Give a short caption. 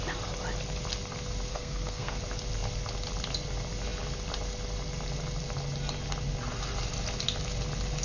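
Arbi-leaf and urad dal vadas frying in hot oil in a steel kadhai on low heat: steady bubbling with scattered small crackles and a faint steady hum.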